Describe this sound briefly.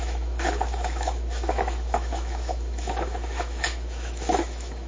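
Small cardboard box of food colouring being handled and opened by hand: irregular light clicks, taps and rustles of the box and the little bottles inside.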